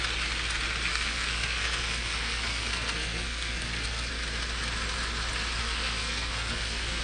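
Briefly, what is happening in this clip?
Bachmann Edward model train locomotive running on its track: a steady whirring running noise from its motor and wheels on the rails, over a constant low hum.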